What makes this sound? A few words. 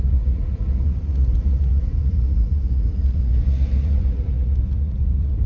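car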